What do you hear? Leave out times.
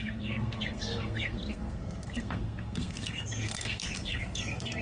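Plastic candy wrappers crinkling and tearing as chocolate bars are unwrapped by hand, with a few sharp snaps. Birds chirp in the background over a steady low hum.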